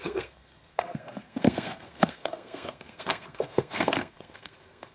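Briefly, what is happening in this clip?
A sheet of paper and art supplies being handled on a desk: irregular rustles, taps and bumps, with brief pauses.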